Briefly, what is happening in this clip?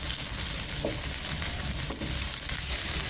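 Semolina-coated fish steaks shallow-frying in hot oil in a nonstick pan, a steady sizzle as the first side browns. A wooden spatula now and then scrapes and nudges the pieces, giving a few light taps.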